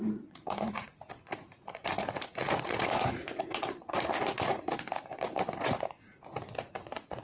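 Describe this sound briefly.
Crinkly plastic packaging being handled, with pen scratches on it.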